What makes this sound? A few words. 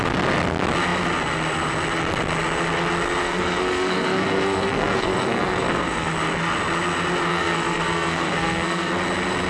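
drone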